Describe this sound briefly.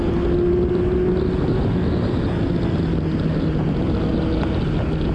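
Motorcycle engine running under load, its pitch rising and falling several times as the throttle is opened and closed, with wind rushing over the microphone.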